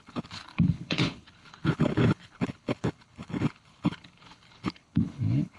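Thread being drawn through stitch holes in a leather holster during saddle stitching: two short, sharp rasping pulls about half a second in, and another short pull sound near the end.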